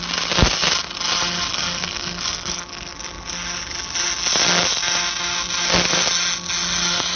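Pulsed restoration laser ablating black crust from carved stone: a dense, rapid crackling buzz as the pulses strike the surface, swelling and fading as the beam moves, with a few sharper snaps and a steady low hum underneath.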